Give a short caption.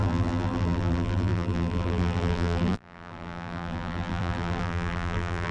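Highway road traffic.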